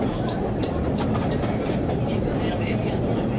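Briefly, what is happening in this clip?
Diesel railcar running along metre-gauge track, heard from the front cab: a steady engine drone under the rumble of the wheels on the rails, with a few faint clicks from the track.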